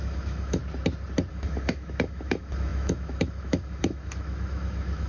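Hand hammering: a quick run of about a dozen sharp strikes, roughly three a second, on the log wall as siding is pried off a log cabin, over a steady low hum.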